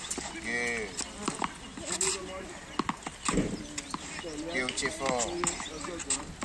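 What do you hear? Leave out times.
Tennis balls being hit with rackets and bouncing on a hard court: a string of sharp, irregularly spaced knocks.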